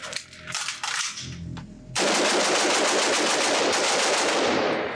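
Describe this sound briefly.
Springfield Armory Saint AR-15 in 5.56 fired fast, semi-automatic, echoing in an indoor range.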